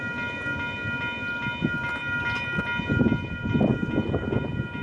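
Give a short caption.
Double-stack intermodal container train rolling past and away.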